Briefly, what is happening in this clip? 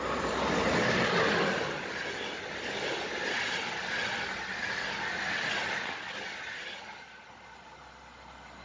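A passenger train hauled by an electric locomotive passes at speed on the adjacent track.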